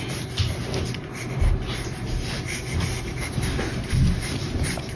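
Wooden pencil scratching lightly on paper as an outline is drawn, with two soft low thumps, one about two seconds in and one about four seconds in.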